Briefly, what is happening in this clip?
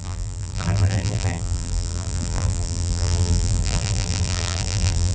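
Field sound of wild Asian elephants moving through scrub along a dirt track: brush and twigs crackling in quick clicks over a steady low rumble, with a steady high-pitched insect drone.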